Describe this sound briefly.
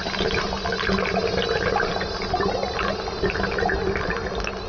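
Running water, steady and continuous, full of small splashes and gurgles, with a faint steady hum underneath.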